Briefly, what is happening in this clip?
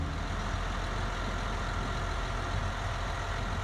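Sewer vacuum truck's diesel engine running steadily with a low drone.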